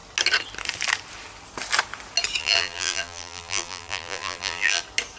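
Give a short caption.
Metal spoons clinking and tapping against a ceramic bowl as MSG is added to beaten eggs, a series of light, irregular clinks.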